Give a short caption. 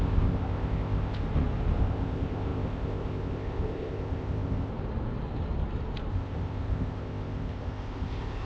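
Street traffic noise with a continuous low rumble, heard from a bicycle riding through city streets.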